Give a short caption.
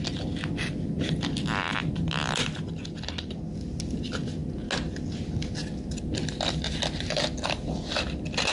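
Sugar-shelled Smarties chocolate candies rattling and clicking as they are handled in and poured from their cardboard tubes.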